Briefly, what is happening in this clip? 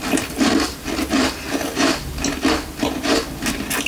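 Ice being bitten and chewed close to the microphone.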